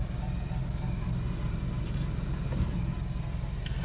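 Steady low rumble of a car cabin, engine and road noise picked up by a phone's microphone, with a few faint ticks.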